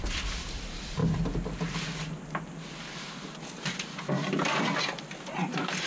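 Scrapes and knocks as a heavy lidded enamel pot is set onto the brick hearth of a wood-fired Russian oven, then a louder scraping stretch from about three and a half seconds in as the metal oven door is handled.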